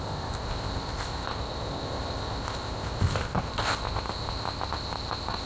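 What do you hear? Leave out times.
Insects trilling steadily at one high pitch over a low rumble.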